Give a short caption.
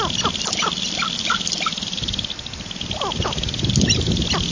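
Sharp-tailed grouse calling: many short, quick cackling notes that drop in pitch, with a steady high buzzing rattle under most of it.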